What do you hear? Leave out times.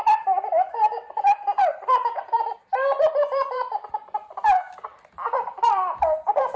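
Toy baby doll playing recorded baby laughter, giggling over and over in bouts with short breaks between them. The sound is thin, with no low end.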